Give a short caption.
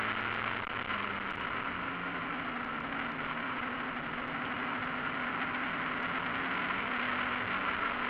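Mazda MX-5 race car's four-cylinder engine heard from inside the open cockpit at racing speed, its pitch shifting up and down several times under heavy wind and road noise.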